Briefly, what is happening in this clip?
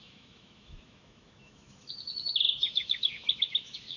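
Forest songbirds singing.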